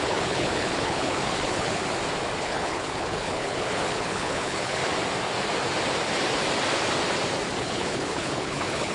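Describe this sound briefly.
Ocean surf breaking and its foam washing up a sandy beach.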